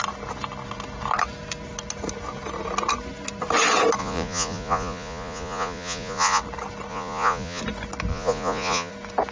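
A screwdriver turning slotted screws out of the metal lid of a camera control unit, with scattered small clicks and scrapes. There is a short louder noise about three and a half seconds in, over a faint steady hum.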